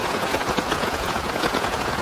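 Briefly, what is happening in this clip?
Steady rain falling on roofs and wet, muddy ground, a dense patter of drops.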